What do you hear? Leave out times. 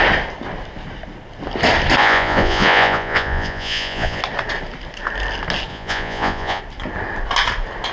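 Footsteps and gear clattering in irregular bunches of knocks and sharp clicks as an airsoft player moves through an indoor course.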